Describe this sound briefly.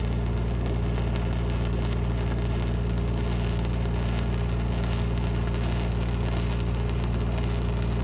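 Stick welding arc burning steadily as a 5/32 E8010 rod runs a downhill first pass on the bottom of a 12-inch steel pipe, over the steady hum of a Lincoln SAE 300 engine-driven welding machine.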